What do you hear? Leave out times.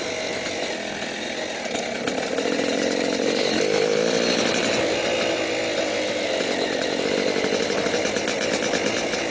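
Yamaha YZ250 dirt bike's single-cylinder two-stroke engine under way on a trail. It revs up and falls back over and over as the throttle is worked.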